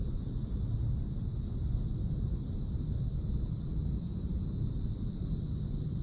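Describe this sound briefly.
A steady, high-pitched chorus of insects, with a low rumble underneath.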